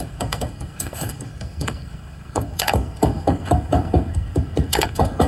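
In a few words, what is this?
clicking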